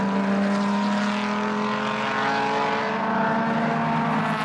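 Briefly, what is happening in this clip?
Several historic racing cars accelerating hard away up the straight, their engines running at high revs over one another. Pitch climbs as they accelerate and drops back at gear changes.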